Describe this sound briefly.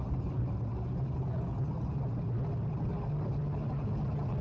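Engines of several pre-1980s banger cars running together in a destruction derby, a steady low drone with no single crash standing out.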